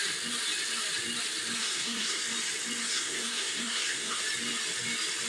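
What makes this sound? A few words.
mixer grinder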